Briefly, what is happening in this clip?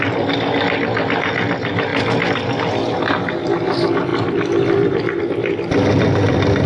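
Meat grinder running as it grinds a square cookie into crumbs.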